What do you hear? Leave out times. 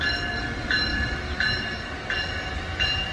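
Amtrak passenger train led by an ACS-64 electric locomotive passing at speed.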